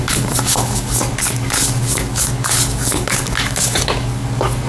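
Tarot cards being shuffled by hand: a quick, irregular run of soft flicks and slaps that stops shortly before the end.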